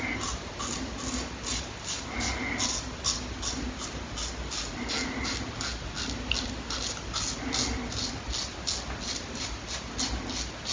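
Braveheart stainless steel safety razor with a Gillette Super Platinum blade scraping through lathered stubble on the chin, in short quick strokes about three to four a second. The rasping is faint.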